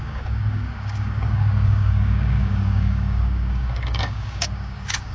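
Low hum of a distant vehicle engine that swells and then fades, with a few sharp metal clicks near the end from hand tools on the boat engine's carburetor.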